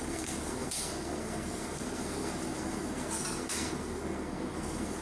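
A plastic sour-cream tub being opened and handled: a few light clicks and taps, about a second in and again a little before four seconds, over a steady hiss.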